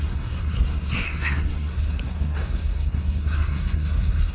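Crows cawing: harsh, falling calls, two close together about a second in and another near the end, over a steady high pulsing buzz and a low rumble.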